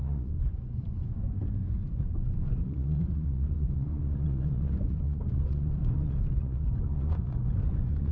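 Ford FG Falcon driven hard, heard from inside the cabin: a loud, steady rumble of engine and road noise, the engine note rising and falling as the car is thrown through the corners.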